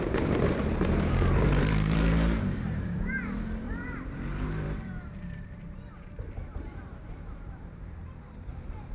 Lishan St., Taipei City - Distance came the sound of fireworks
Distance came the sound of fireworks, Traffic Sound
Please turn up the volume a little. Binaural recordings, Sony PCM D100+ Soundman OKM II
Taipei City, Taiwan, 12 April 2014